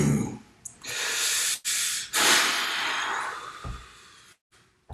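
A man's heavy, forceful breathing: about four deep breaths through the mouth, the last one long, as an actor works himself up just before delivering an angry line.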